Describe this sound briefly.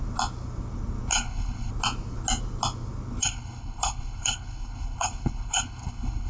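Computer mouse clicking.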